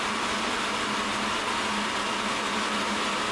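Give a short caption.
AMD Radeon HD 6990's centrally mounted blower-style cooling fan running at high speed, a steady rushing noise that grows slightly louder as the fan spins up from 80% toward the manually set 90%.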